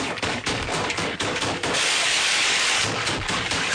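Rapid, loud smashing blows of a stick into a heap of food, several a second, broken by about a second of hissing crash in the middle.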